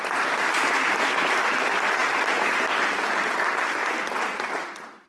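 Audience applauding, a dense mass of hand claps that fades and cuts off about four and a half seconds in.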